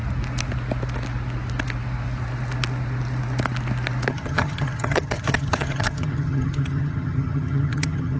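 Hurricane rain and wind, with raindrops crackling and clicking on the microphone, thickest in the middle, over a steady low hum.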